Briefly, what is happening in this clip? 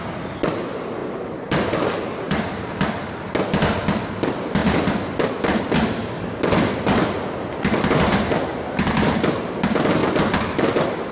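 New Year's Eve fireworks going off without pause.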